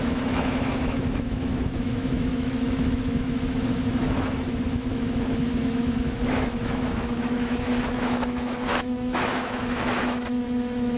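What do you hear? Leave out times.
Quadcopter motors and propellers in flight.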